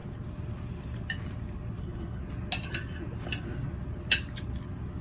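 Fork or other cutlery clinking against a plate or food container during eating: a handful of short, light clinks, two of them sharper, one near the middle and one about three-quarters through.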